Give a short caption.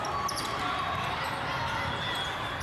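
Indoor volleyball rally: sharp knocks of the ball being played on hands and arms, among long high squeals, over the steady noise of a large, echoing sports hall.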